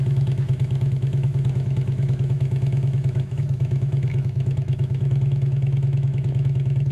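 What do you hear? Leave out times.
An engine idling steadily and low, holding the same speed throughout.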